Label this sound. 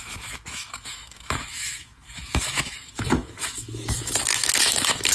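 card pack wrapper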